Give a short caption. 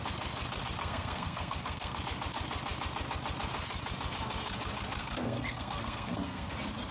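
Single-cylinder diesel engine of a công nông farm truck running steadily with its dump bed raised.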